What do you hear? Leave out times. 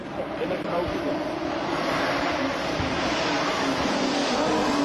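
Racing car engines at a hillclimb, loud and revving hard.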